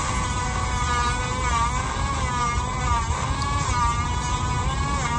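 Dremel rotary tool whining as it grinds down a dog's toenail. Its pitch dips and recovers several times.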